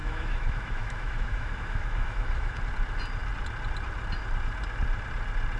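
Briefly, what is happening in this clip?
Nuffield tractor engine idling steadily, with a few faint metal clinks from the rear linkage being hitched up.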